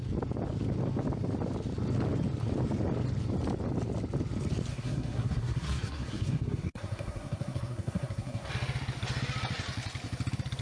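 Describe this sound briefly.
Small motorcycle engine running while riding over a rough dirt track, with a steady low drone and wind buffeting the microphone.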